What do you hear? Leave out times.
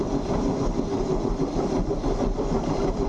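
Close-up running noise of a 2-8-2 saddle tank steam locomotive pulling a heavy train: the steady rumble and clatter of its driving wheels and side rods on the rails.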